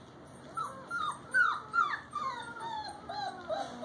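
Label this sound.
puppy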